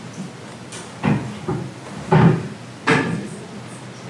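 Three short knocks or thumps about a second apart, the middle one loudest, over faint room noise.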